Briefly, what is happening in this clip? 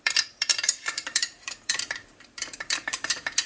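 OTIS Star Chamber cleaning tool in a rifle's upper receiver.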